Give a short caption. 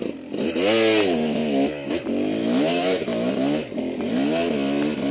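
Kawasaki KX250 two-stroke dirt bike engine revving up and down over and over as the rider blips and rolls the throttle through tight turns.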